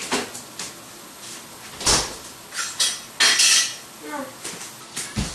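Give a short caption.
Kitchen clatter: a series of separate knocks and clinks as dishes, containers and doors are handled.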